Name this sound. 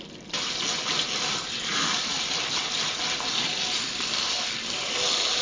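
water tap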